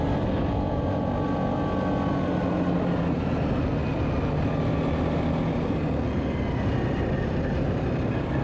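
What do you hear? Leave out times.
ATV engine running under way on a dirt trail. Its note rises and falls with the throttle.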